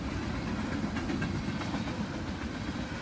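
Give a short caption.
Freight train cars rolling past at speed: a steady low rumble of steel wheels on the rails.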